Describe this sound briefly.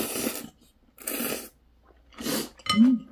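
Noodles being slurped from a bowl of spicy crab ramen in a run of short, noisy slurps.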